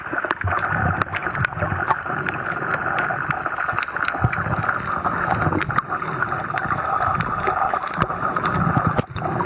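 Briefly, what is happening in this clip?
Underwater sound picked up by a camera in its housing.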